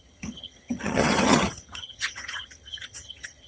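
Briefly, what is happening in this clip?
Night insects trilling steadily, with a short chirp repeating.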